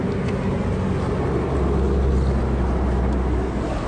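A motor vehicle engine running nearby, a steady hum with a deep low rumble coming in about two seconds in, and a few faint clicks.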